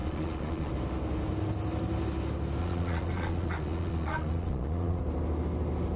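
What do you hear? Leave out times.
Diesel locomotive running, heard from inside the cab: a steady low engine drone with irregular clicks from the wheels on the track.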